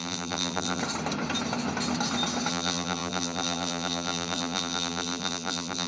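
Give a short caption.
Crawler excavator's diesel engine running steadily and loudly, with a fast, even rattle.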